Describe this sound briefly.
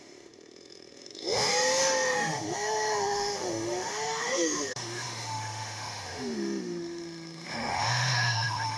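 Petrol two-stroke chainsaw cutting through a fallen log, its engine revving up and down again and again as the chain bites and eases off.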